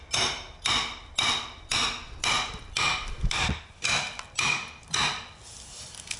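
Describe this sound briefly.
Hand hammer and chisel chopping old bricks and mortar out.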